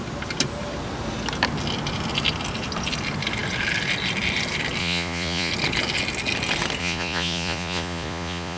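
Used engine oil trickling and dripping from a just-removed spin-on oil filter into a catch tin, the trickle strongest in the middle, with a few light clicks and knocks of the filter against the tin.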